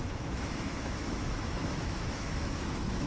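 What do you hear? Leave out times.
Wind buffeting the microphone of a rider moving along a path on an electric board, a steady low rumble.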